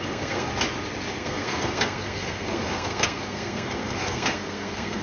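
Xerox PrimeLink C9070 production printer running steadily while printing envelopes, with a sharp click about every second and a quarter as each printed envelope is fed out onto the output tray.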